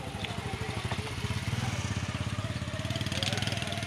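A small engine running close by with a steady, rapid pulsing hum that grows louder about one and a half seconds in.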